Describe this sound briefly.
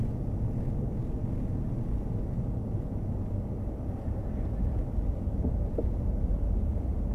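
Hyundai Kona Hybrid on the move: a steady low rumble of road and tyre noise.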